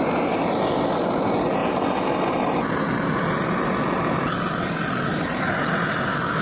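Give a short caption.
Scattered clicks and knocks of a knife cutting the ears off a raw pig head on bamboo slats.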